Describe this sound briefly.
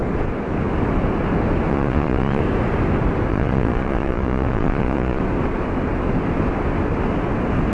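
Steady rush of wind on the microphone, with road and engine noise from a 2023 Suzuki GSX-8S ridden at speed.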